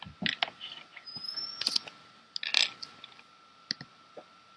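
Irregular light clicks and small knocks of handling at a computer, such as mouse clicks, with a faint steady high whine underneath.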